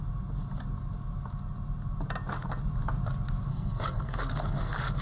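Newspaper crinkling and rustling as a strip is folded and rolled tightly between the fingers, in short crackly bursts from about two seconds in, over a steady low hum.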